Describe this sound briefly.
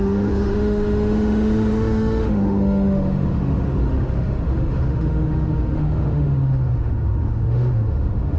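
Ice-racing car's engine heard from inside the cabin, revving up and down through the corners.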